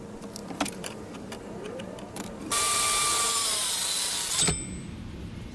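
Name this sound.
circular saw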